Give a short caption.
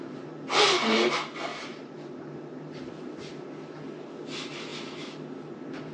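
A person blowing their nose off-camera.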